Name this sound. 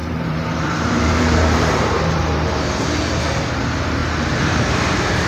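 engine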